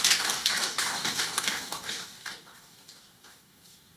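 Scattered audience applause, many irregular claps that thin out and die away about two and a half seconds in.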